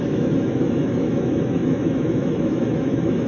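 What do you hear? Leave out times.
Steady low rushing noise, even and unchanging, like a constant machine or air noise.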